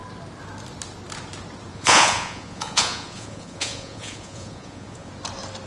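A kitchen knife cutting through a firm, chilled log of cookie dough and knocking on a cutting board. There are a few sharp knocks, the loudest about two seconds in, with smaller ones around three and four seconds in and again near the end.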